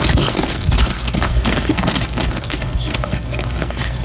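Hoofbeats of two donkeys running: scattered knocks and clicks of hooves that grow fainter as the animals move away.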